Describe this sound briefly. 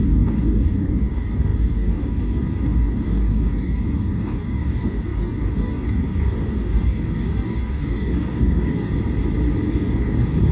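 Cabin sound of a Boeing 737-800 rolling out after landing: a steady low rumble of wheels and CFM56 engines with faint steady engine tones.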